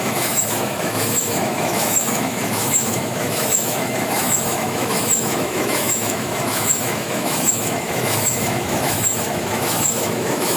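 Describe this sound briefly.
Heidelberg sheet-fed offset printing press running at production speed.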